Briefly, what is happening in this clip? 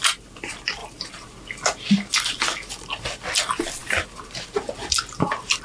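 A person crunching and chewing crisp tortilla chips, with many quick, sharp crackles coming in irregular runs.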